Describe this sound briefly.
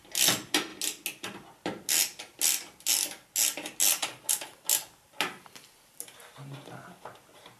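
A screwdriver turning a screw back into the LCD TV's metal chassis.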